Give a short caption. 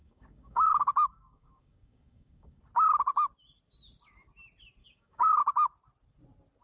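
Zebra dove (perkutut) cooing, the clear territorial call that trappers use as a lure for wild doves.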